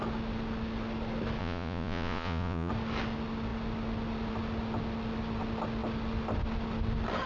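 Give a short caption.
Corded electric drill driving coated deck screws into treated-wood pickets.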